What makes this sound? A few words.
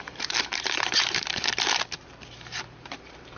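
foil wrapper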